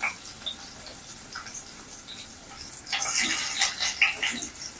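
Chopped onion frying in hot oil in an aluminium pressure cooker pan, a faint steady sizzle. From about three seconds in, a steel spoon stirs the onion, scraping lightly against the pan.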